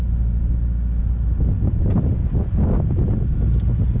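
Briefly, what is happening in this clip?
Kubota KX057-4 excavator's diesel engine running steadily under hydraulic load while its Split Fire 4209 splitter wedge is driven through oak and cherry rounds.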